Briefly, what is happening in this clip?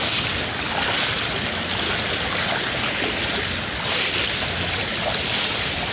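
Continuous splashing and lapping of swimming-pool water as a swimmer swims freestyle.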